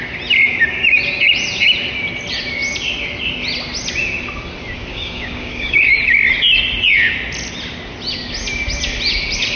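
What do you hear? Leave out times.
Birds chirping and singing.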